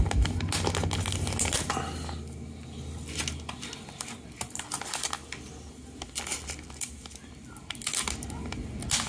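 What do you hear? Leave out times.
Holographic mylar zip bag crinkling and crackling as hands pull and tear it open without scissors.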